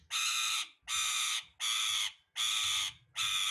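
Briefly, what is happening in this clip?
Indian ringneck parakeet calling.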